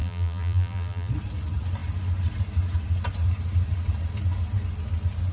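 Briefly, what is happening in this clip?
Chicken pieces frying in rendered fat in a wok, with scattered pops and crackles of the oil. Under them runs a steady low hum, the loudest thing heard.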